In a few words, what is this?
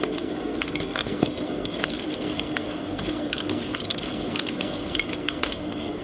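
spoon and bowl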